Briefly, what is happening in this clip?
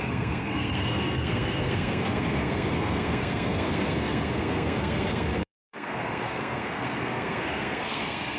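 New York City subway train on the elevated Jamaica Line structure, a loud steady rumble of wheels on rails.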